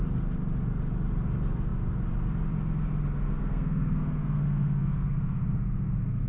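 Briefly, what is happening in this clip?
2019 Ford Mustang GT's 5.0-litre V8 heard from inside the cabin, pulling hard through the gears.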